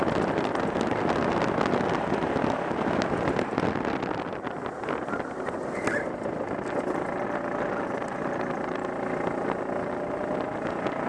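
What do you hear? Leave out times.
Go-kart engine running under throttle, heard onboard, its pitch slowly rising and falling as the kart is driven round the track, over a steady rush of wind and road noise.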